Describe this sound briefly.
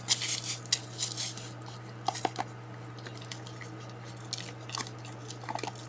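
Deer feeding in dry leaf litter.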